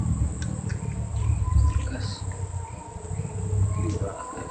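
Insects singing in one steady, high-pitched drone, over a faint low rumble.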